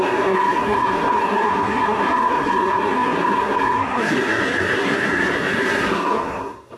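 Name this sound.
stand mixer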